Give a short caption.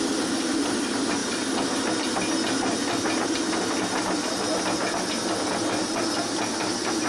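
Jet aircraft engine running on the apron: a steady, loud rushing hiss over a low hum, with many short ticks scattered through it.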